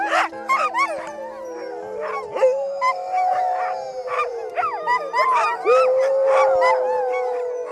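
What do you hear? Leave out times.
A team of harnessed sled dogs barking, yipping and howling together.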